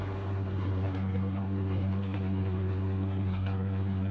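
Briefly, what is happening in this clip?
Diesel tractor engines working hard under ploughing load.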